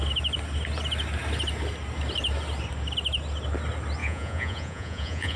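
Repeated short chirps from a small animal, each a quick burst of a few pulses, about two a second, over a steady low rumble.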